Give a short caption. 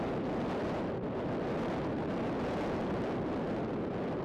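Wind blowing across the camera's microphone: a loud, steady rushing noise with small rises and falls.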